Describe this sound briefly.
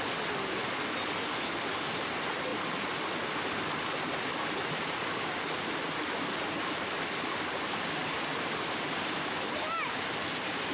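Steady rushing hiss of water.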